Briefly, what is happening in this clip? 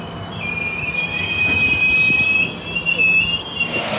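Train of empty cement tank wagons being propelled slowly by a Class 66 diesel locomotive: a steady low engine drone.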